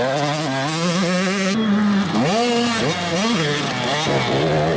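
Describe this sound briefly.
Several small two-stroke youth motocross bikes revving hard on the track, their engine pitch climbing and dropping over and over with throttle and gear changes, often more than one bike at once.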